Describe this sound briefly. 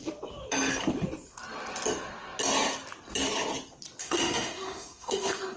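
Metal knife and fork scraping and clinking against a plate while cutting through a salad of lettuce and tomato. The clinks come irregularly.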